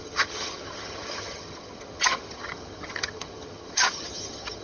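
Matches struck against the side of a matchbox: two sharp scratches, about two seconds in and again about four seconds in, with small clicks of handling between.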